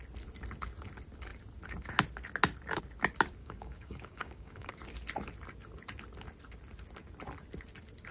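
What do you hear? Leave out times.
Two tabby cats eating a mix of wet food and dry kibble, with faint, irregular chewing and crunching and a few sharper, louder crunches now and then.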